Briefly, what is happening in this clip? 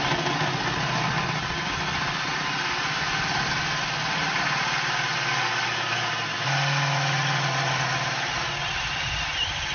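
Cordless drill driving a 1-3/8-inch bi-metal hole saw through the steel of an old cement mixer drum: a loud, steady grinding cut with the drill motor humming under load.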